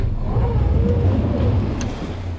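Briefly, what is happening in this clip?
A small boat's motor running low.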